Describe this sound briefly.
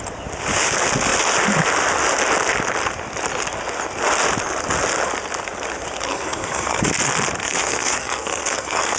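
Plastic tarp crinkling and rustling in irregular bursts as it is handled and pulled up over a horse.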